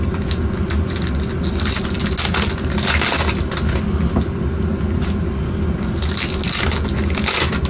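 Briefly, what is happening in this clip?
Wrappers of 2014 Panini Prizm football card packs being torn open and crinkled.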